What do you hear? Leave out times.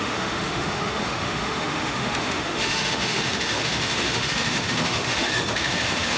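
IBM 1401 punched-card machinery running as a program deck is read into memory: the IBM 1402 card reader gives a steady mechanical whir and clatter.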